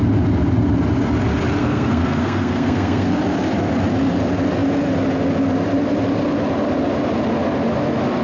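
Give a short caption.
A field of IMCA modified race cars' V8 engines running hard at racing speed, many engines together in one loud, steady drone.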